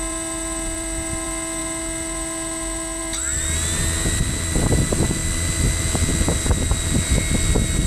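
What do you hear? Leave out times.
A DJI Zenmuse H3-3D gimbal hums after initialising, a steady tone in several pitches at once, which the owner says it should not make.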